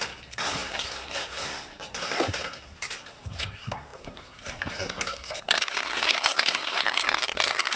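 Water splashing as basil leaves are rinsed, then, after a sudden cut about five seconds in, river snails in their shells sizzling and rattling in a metal wok as they are stir-fried and stirred with a metal ladle, a dense steady crackle.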